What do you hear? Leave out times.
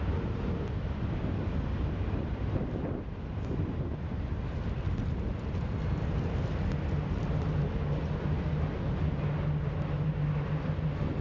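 Diesel locomotives of a Norfolk Southern freight train passing on a downgrade, a steady low drone.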